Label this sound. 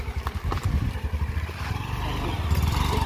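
motorcycle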